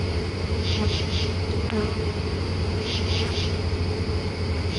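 A mass of honey bees buzzing as a steady low hum around open hives, with night insects chirping in repeated groups of three short pulses about every two seconds.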